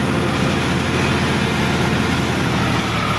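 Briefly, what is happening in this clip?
Sonalika DI-50 RX tractor's diesel engine running steadily, heard close up from the driver's seat, its pitch holding level with no revving.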